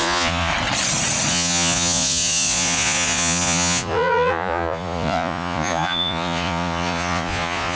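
A brush scrubbing a wet car wheel, then a garden hose spraying water over the car body with a steady hiss that cuts off suddenly about four seconds in. Birds chirp briefly afterwards.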